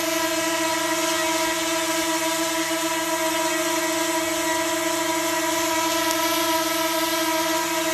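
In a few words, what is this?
drone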